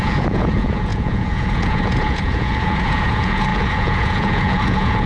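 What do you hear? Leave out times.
Wind rushing over the microphone and tyre noise of a road bike riding steadily along, with a constant high hum running through it.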